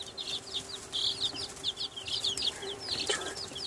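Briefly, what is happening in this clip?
A brood of young chicks peeping.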